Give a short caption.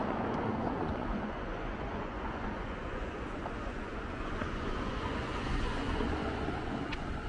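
City street traffic: motor vehicles passing.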